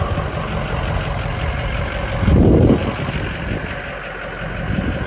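Ford F-350 flatbed truck's engine running as it moves slowly, towing a loaded car trailer, with a brief louder rumble about two and a half seconds in.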